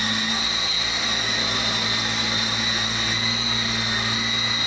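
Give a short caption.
E-sky Lama coaxial RC micro helicopter's electric motors and rotors whining steadily.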